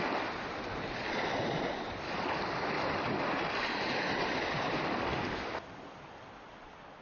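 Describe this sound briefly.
Small waves breaking and washing up a beach of small white pebbles.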